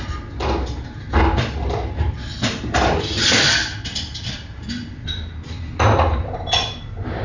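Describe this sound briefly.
Irregular metal clinks and knocks of wrenches and threaded pipe fittings being fitted and tightened, as a tee is assembled onto the water heater's gas connection.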